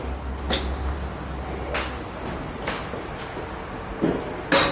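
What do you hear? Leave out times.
Golf clubs striking balls in the hitting bays of a driving range: a series of sharp cracks at uneven intervals, about eight in all.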